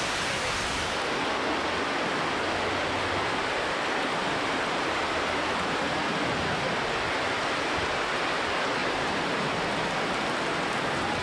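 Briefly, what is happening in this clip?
Heavy tropical downpour: a dense, steady hiss of pouring rain.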